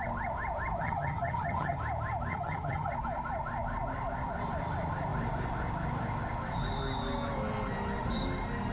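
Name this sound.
siren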